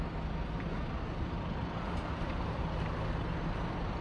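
Motor vehicle engine running nearby with a steady low rumble.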